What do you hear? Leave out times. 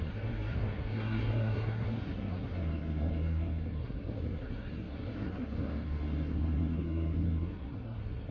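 Dirt bike engine running under load on a trail.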